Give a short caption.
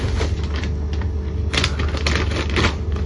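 Stiff paper shopping bag rustling and crackling in irregular bursts as it is handled, opened and a boxed product is pulled out, over a steady low hum.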